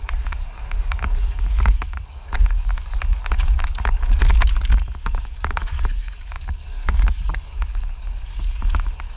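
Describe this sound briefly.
Mountain bike running fast down a dry dirt downhill trail: wind buffets the microphone in a constant low rumble, over tyre noise on the loose dirt and frequent sharp rattles and knocks as the bike hits bumps.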